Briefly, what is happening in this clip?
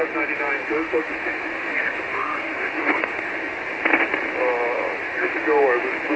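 A voice received on 40-metre lower-sideband amateur radio, heard through the transceiver's speaker: thin and narrow, with a steady hiss of band noise behind it.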